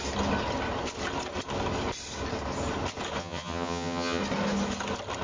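Sheet-metal press and workshop machinery running: a steady motor hum with irregular metallic knocks and clanks.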